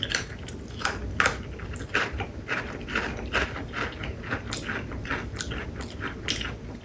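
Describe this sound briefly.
Sakura Pocky, thin white-chocolate-coated pretzel sticks, being bitten and chewed: a run of irregular sharp crunches.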